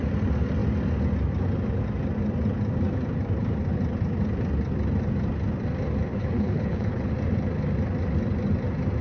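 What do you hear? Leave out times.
Rear-mounted Scania DC09 five-cylinder inline diesel of a city bus, running steadily, heard from inside the passenger cabin.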